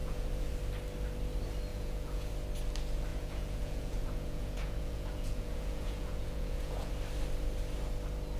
Morning walking meditation (Kinh Hanh) for a group of practitioners at New Barn Field Centre in Dorset. This upload captures the movement from sitting meditation to walking meditation and back. The sounds of the bells, practitioners and rustling of clothing are underpinned by the buzz of four electric heaters overhead, the ticking of a clock behind and sounds of planes and birds outside. (Sennheiser 8020s either side of a Jecklin Disk on a SD MixPre6)
1 October 2017, 07:25